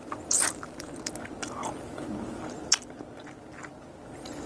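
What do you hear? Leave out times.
A person biting into and chewing boiled frog, with irregular sharp crunches and wet mouth clicks.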